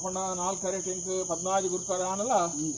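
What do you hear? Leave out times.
Crickets chirring in a steady, high, continuous drone.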